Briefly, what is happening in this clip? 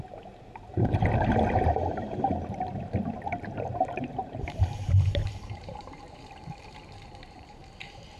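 Scuba diver's regulator breathing heard underwater.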